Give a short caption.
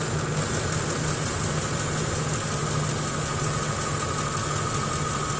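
2004 Ford F-150's engine idling steadily, heard at the open engine bay.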